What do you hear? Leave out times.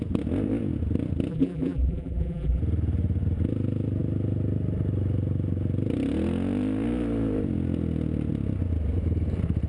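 Off-road vehicle engine running under way on a dirt trail, its pitch rising and falling with the throttle.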